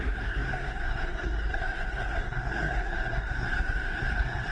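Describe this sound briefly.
Go-kart engine running hard while lapping a track, heard from on board the kart, with a steady high engine note that barely wavers and a strong low rumble.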